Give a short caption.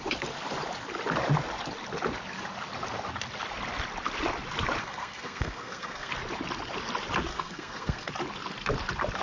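Small waves slapping and knocking irregularly against the hull of a small fishing boat, over a steady rush of wind and water.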